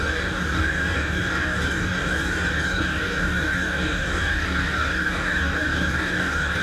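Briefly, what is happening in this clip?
Storch light aircraft's engine and propeller running steadily in flight, heard from inside the cockpit.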